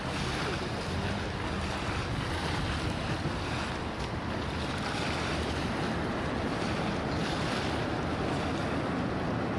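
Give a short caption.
Steady rushing roar of wind buffeting the microphone, mixed with the distant jet noise of an Airbus A380 rolling out after touchdown.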